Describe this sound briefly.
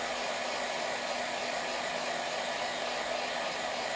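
iTeraCare terahertz wand running, its built-in fan giving a steady, even whir of blowing air with a faint low hum underneath.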